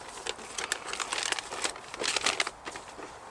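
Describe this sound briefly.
Brown kraft-paper wrapping on a parcel crinkling and tearing as it is pulled open by hand: a run of small crackles.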